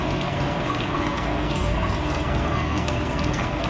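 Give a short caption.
Aquarium water circulation: a steady trickle of water with scattered small drips.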